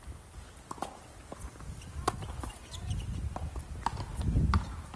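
Tennis ball being struck back and forth in a singles rally on a hard court: sharp racket hits and ball bounces a second or so apart, with sneaker steps. A low rumble swells in the second half, loudest about four and a half seconds in.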